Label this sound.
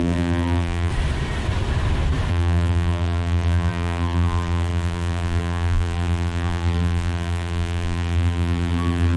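car engine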